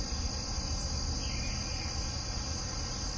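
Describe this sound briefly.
Steady high-pitched drone of an insect chorus.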